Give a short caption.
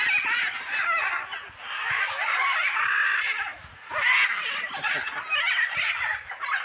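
A flock of macaws squawking and screeching, a loud, nearly unbroken chorus of harsh calls.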